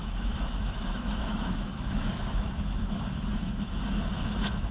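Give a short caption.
Wind buffeting an action-camera microphone with water rushing and slapping under a kiteboard as it planes over choppy sea, a loud, steady rumble and hiss.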